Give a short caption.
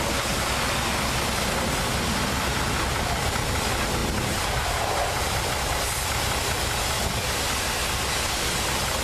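Water spraying from a hand wand onto a semi-truck tractor, a steady hiss over the steady drone of an engine running.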